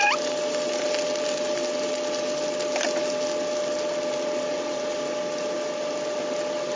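Fish and greens fritters frying in shallow oil in a stainless steel skillet, a fine steady crackle, with a steady hum underneath. A single sharp click about two and a half seconds in.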